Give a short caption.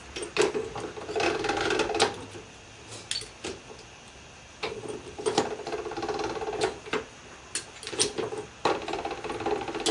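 Hand-cranked slip roll machine being turned, its gears and rolls whirring in several short runs as a sheet-metal pipe section is rolled into a curve, with clicks and knocks in between.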